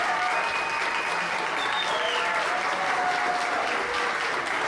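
Audience applauding steadily, with voices heard over the clapping.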